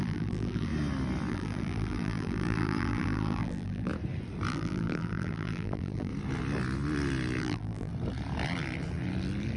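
Motocross dirt bike engines running hard, the pitch climbing and falling several times as the bikes rev up through the gears and back off.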